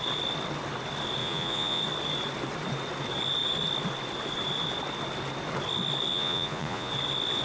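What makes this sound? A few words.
insect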